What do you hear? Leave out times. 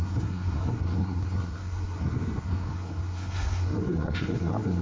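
MBTA F40PH-3C diesel locomotive, an EMD 16-cylinder two-stroke, idling steadily with the train standing, a constant low drone.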